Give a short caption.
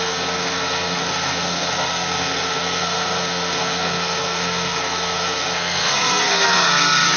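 Table saw running steadily.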